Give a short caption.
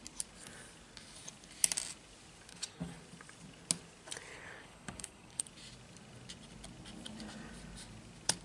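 Irregular small clicks and scrapes of a Nokia 2720 Flip phone's plastic casing and battery and SIM compartment being handled.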